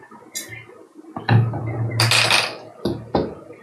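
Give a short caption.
A series of knocks and clatters of objects being handled close to the microphone.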